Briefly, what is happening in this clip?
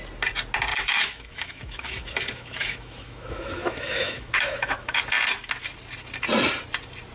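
Irregular metallic knocks, clunks and scraping from handling an NV-T350 manual transmission's aluminium case on a workbench.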